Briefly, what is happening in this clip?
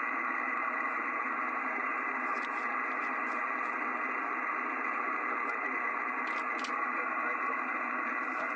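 Steady hiss of shortwave band noise from an Icom IC-756PROII HF transceiver tuned to 7.086 MHz lower sideband, narrowed to the receiver's voice passband, with faint steady tones in it and no clear signal.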